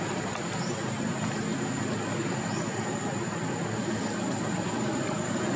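Steady outdoor background hiss with a thin, high, unbroken tone, and one sharp click a little under half a second in.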